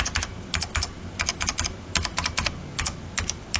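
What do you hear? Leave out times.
Ducky One 3 Mini 60% mechanical keyboard with Cherry MX Clear tactile switches being typed on. Spaced single key presses come first.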